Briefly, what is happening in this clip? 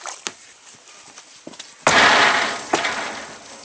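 Water splashing in a plastic wash tub of soapy water as a rooster is bathed. A few small splashes and drips come first.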